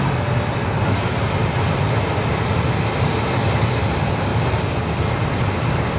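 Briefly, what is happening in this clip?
Steady rushing of a mini truck's air-conditioning blower running, drawing disinfectant mist in through the cabin-filter opening, with a low hum underneath.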